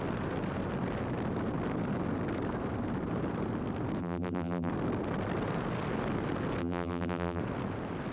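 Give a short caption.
Riding noise from a Honda ST1300 touring motorcycle on the move: a steady rush of wind on the microphone over engine and road rumble, with no change in pace.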